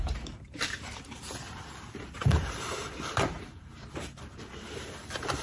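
Soft handling noises at a table: a low thump and a sharp click a second later, among faint rustles as a paper towel is pulled from the roll.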